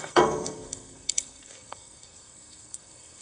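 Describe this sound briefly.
Steel hand tools and bolt hardware clinking and scraping as a wrench works a 5/8-inch A325 bolt out of a Skidmore bolt-tension calibrator.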